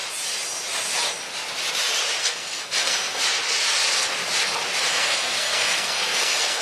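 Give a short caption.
A DB Class 232 'Ludmilla' diesel locomotive passing close by.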